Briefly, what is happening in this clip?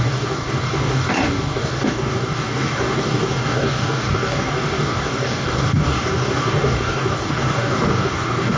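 Raw chicken pieces sizzling in a stainless pot of sautéed garlic and onions as they are stirred with a wooden spoon, with scattered knocks of the spoon against the pot.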